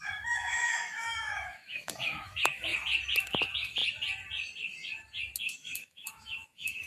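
A rooster crowing once, one long call of about a second and a half. It is followed by a rapid run of high, evenly repeated chirps, about four or five a second, with a few sharp clicks among them.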